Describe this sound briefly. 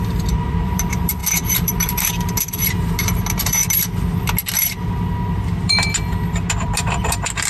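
Heavy diesel engine idling steadily.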